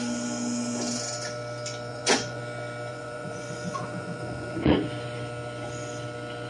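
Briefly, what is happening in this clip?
Wurlitzer 1015 jukebox's record changer cycling between records: a steady mechanical hum.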